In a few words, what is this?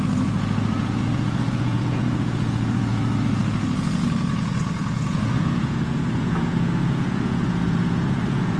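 tractor engine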